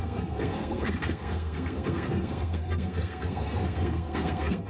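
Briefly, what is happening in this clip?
Running sound heard from inside a Sapporo streetcar, M100-class car M101: a steady, even rumble of the tram's wheels and running gear in motion along the street track, with no stop or start.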